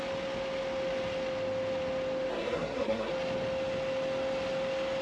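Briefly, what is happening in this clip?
Ferrari 812 GTS's naturally aspirated 6.5-litre V12 cruising at a steady engine speed under wind and road noise.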